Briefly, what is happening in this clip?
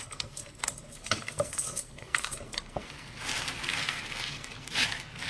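Silicone spatula stirring and scraping oat cookie dough around a stainless steel mixing bowl.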